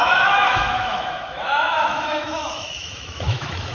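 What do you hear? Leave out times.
Players' shouts echoing around a gymnasium during a futsal game.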